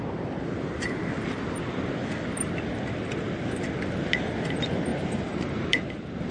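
Steady rushing of sea and wind over the water, with three sharp clicks that ring briefly: about half a second in, past halfway, and near the end.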